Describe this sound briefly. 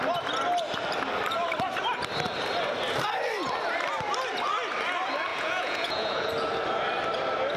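Live gym sound of a basketball game: crowd chatter in a large hall, a basketball dribbling on the hardwood, and sneakers squeaking on the court now and then.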